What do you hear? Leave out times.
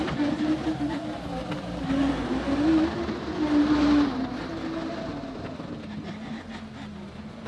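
John Deere 325G compact track loader's diesel engine running steadily under work, its pitch rising and falling as the machine grades dirt.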